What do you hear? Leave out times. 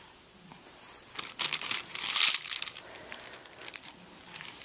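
Rustling and crinkling handling noise as a chain of plastic baby link rings is picked up and dangled, with light clicks of the rings.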